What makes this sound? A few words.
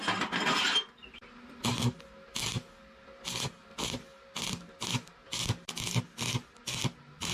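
arc welder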